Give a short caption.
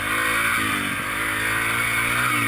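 Yamaha TT-R trail bike's single-cylinder four-stroke engine running while riding, its pitch rising and falling again and again as the throttle opens and closes.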